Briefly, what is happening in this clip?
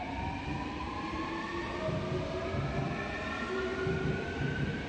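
Seoul Subway Line 8 electric train accelerating away from the platform.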